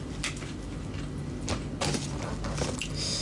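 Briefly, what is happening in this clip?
Close-up eating sounds: chewing fried tofu, with a few sharp clicks and a brief rustle as the food is handled.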